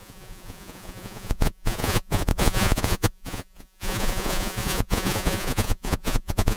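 Loud hiss of static that starts suddenly about one and a half seconds in, breaks off in several abrupt dropouts, and cuts out about a second before the end.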